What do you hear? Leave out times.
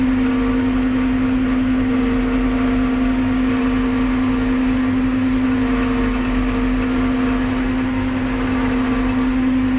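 Tractor engine running steadily under load while driving a tractor-mounted forage harvester that cuts standing maize for silage, with a constant hum from the machine.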